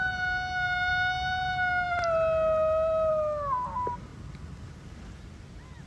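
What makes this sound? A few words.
coyote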